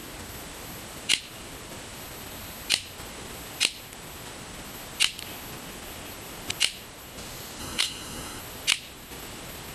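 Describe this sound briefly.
Crosman Marksman air pistol shooting at a paper target.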